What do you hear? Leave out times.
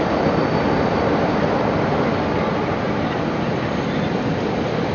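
Rake of Pullman coaches rolling slowly past on the rails as the train draws to a stop.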